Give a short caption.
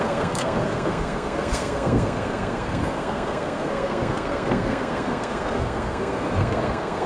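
Steady wind and water noise on the open sea, with a few faint clicks.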